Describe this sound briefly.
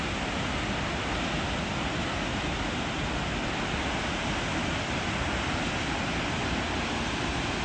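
The Rhine Falls rushing: a steady, even noise of churning white water.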